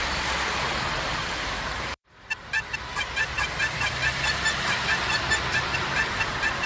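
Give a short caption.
Steady city road-traffic noise.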